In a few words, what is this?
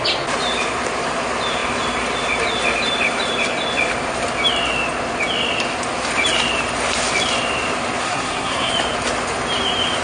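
bird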